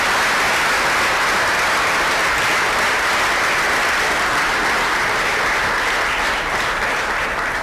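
Audience applauding, steady and full, then tapering off near the end.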